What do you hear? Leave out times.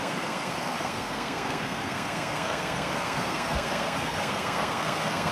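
Steady rushing of a fast mountain stream running over rocks, growing slightly louder.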